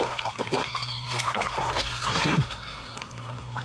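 Small hooked brook trout splashing and thrashing at the surface of a shallow stream as it is played in, over the steady rush of the stream and some scattered clicks.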